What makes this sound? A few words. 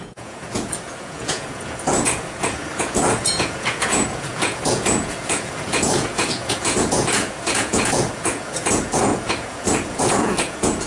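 hammer on anvil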